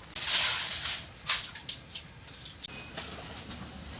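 Large cauldron of boiling mutton soup as mutton is put in: a brief rush of splashing broth, then two sharp metallic clinks of a steel ladle against the pot and a few lighter clinks, over a steady low rumble.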